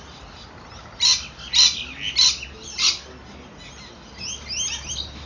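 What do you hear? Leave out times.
A flock of lorikeets chattering and screeching.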